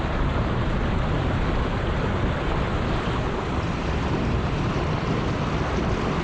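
Steady rushing of flowing river water, with wind on the microphone adding a low rumble.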